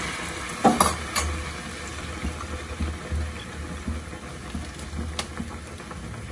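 Besan-batter-coated stuffed bread slice sizzling in hot oil in a steel pot, the sizzle loudest just after it goes in and slowly dying down. A couple of sharp metal clinks a little over half a second in.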